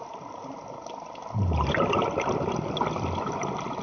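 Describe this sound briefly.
Underwater scuba breathing through a regulator, two breaths.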